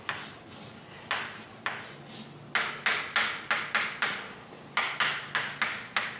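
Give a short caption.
Writing on a board during a lecture.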